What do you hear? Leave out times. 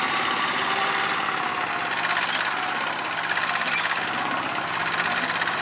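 Single-cylinder diesel engine of a two-wheel walking tractor working hard as it drags a loaded trailer through deep mud.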